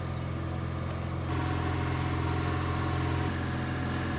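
A sailing yacht's engine running steadily while the boat motors along, a low even hum with no change in speed.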